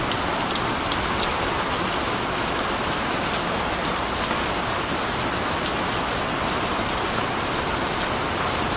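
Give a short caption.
Steady rain: an even hiss with many small drop ticks scattered through it.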